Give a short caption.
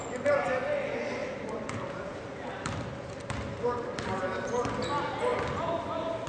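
Basketball game in a gym: the ball bouncing on the hardwood court with repeated sharp knocks, over a steady bed of crowd and player voices echoing in the large hall. A thin steady hum runs beneath.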